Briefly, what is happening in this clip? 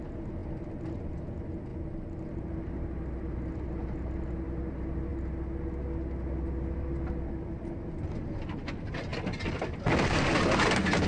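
Steady engine drone and road rumble inside a moving truck's cab, picked up by a dashcam.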